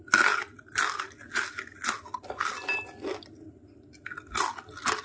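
Crisp homemade rice kurkure being bitten and chewed: a run of sharp crunches about two a second, a pause of under a second, then more crunching near the end.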